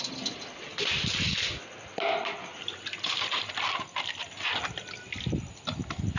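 Water splashing and sloshing in a plastic pigeon water bowl as it is rinsed out by hand, tipped out and refilled. The sound comes as irregular splashes and handling knocks.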